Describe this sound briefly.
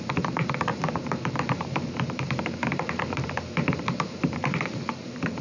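Continuous fast typing on an RK71 mechanical keyboard fitted with overlubed JWICK black linear switches with O-rings on a POM plate.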